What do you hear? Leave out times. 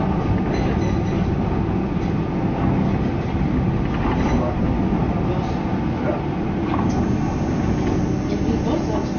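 Suspended H-Bahn SkyTrain car running along its overhead box guideway, heard from inside the car: a steady rolling and drive noise from its rubber-tyred bogies and electric motors.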